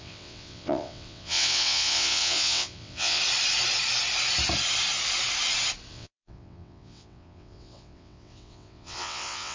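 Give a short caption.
Aerosol brake cleaner sprayed on brake parts in about five bursts.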